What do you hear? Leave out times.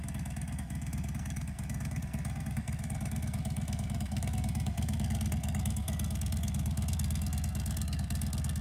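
Harley-Davidson Dyna Street Bob's air-cooled Twin Cam V-twin idling through a Cobra El Diablo 2-into-1 exhaust.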